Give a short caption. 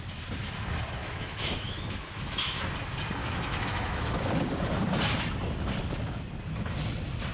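Preston & Barbieri steel roller coaster train running along its track, its wheels clattering and rumbling over the rails, with a steady low rush of wind on the chest-mounted microphone.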